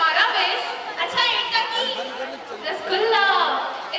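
A woman's voice over a microphone and loudspeaker, with crowd chatter behind it.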